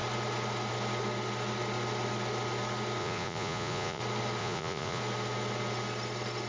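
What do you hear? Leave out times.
Metal lathe running steadily while a tool cuts internal threads in a titanium tube: a constant motor and gear hum.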